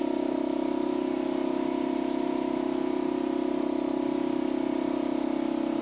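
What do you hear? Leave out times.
Air-driven gravity-feed paint spray gun hissing steadily as red paint is sprayed, over a loud steady machine hum.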